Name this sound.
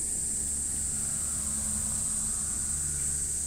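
vehicle engine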